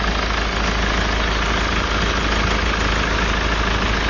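Diesel engine of a 2008 Mk7 Ford Transit idling steadily with the bonnet open, a faint steady high whine running over it. The owner calls the engine "sweet as".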